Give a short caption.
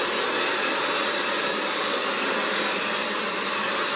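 Hoover FloorMate Edge hard-floor wet cleaner running steadily with its suction motor on, pushed over wet tile as it scrubs and sucks up the cleaning solution.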